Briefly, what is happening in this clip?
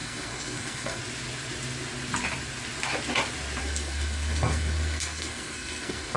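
Onions, dried red chillies and dals frying in ghee in a pan, a soft steady sizzle with a few scattered sharp clicks.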